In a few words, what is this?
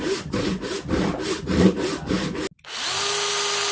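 hand saw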